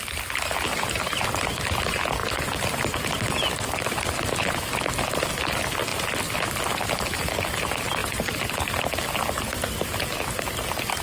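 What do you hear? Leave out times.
Steady rain pattering, many separate drops ticking close by, over the even rush of the creek's flowing water.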